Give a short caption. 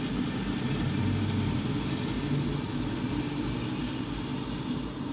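Diesel switcher locomotive passing with its engine running in a steady rumble, heard from inside a car.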